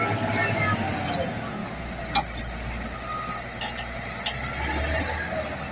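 Caterpillar 966F wheel loader's diesel engine running as it raises its bucket and tips a load of sand and rock into a dump truck's bed. From about two seconds in a low rumble joins it as the load pours in, with a sharp knock or two.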